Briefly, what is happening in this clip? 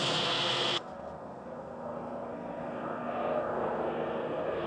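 Yak-54's nine-cylinder M-14P radial engine and propeller heard from inside the cockpit in cruise flight, a loud, steady drone.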